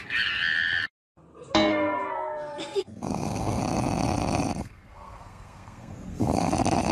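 A dog making long, rough, raspy vocal noises, somewhere between a growl and a snore. There are two loud stretches with a quieter one between them, and they follow a brief call that falls in pitch.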